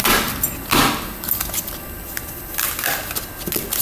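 A deck of tarot cards being shuffled and handled by hand: two sharp card slaps about a quarter second and a second in, then lighter taps and flicks of the cards.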